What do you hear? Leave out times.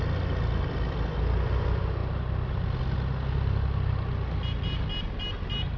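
Diesel tractor engine running under load as it pulls a trailer up a dirt track.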